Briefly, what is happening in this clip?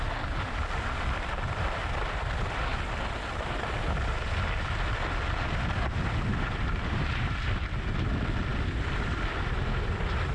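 Wind buffeting the microphone of a skier moving downhill, a steady low rumble, with the hiss and scrape of skis sliding on packed groomed snow swelling now and then as the skis turn.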